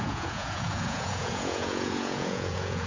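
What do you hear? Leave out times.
Wind rushing over a phone microphone mounted on a moving bicycle, mixed with road traffic alongside.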